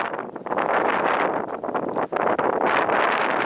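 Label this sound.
wind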